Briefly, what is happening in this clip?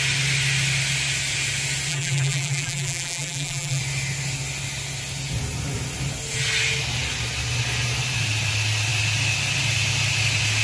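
Grizzly G0704 CNC mill cutting an aluminium block with an end mill, under a steady hiss of spray from the coolant nozzle and a low motor hum that steps on and off as the moves change.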